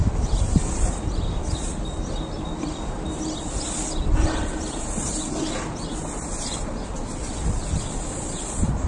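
Stiff-bristled push broom sweeping compost top dressing into a lawn: faint, irregular brushing strokes on the grass.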